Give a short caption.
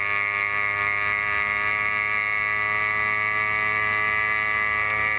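Racing hydroplane's engine running at high revs, heard from on board: a steady, loud, high-pitched engine note.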